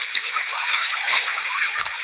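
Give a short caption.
Steady rushing, water-like noise.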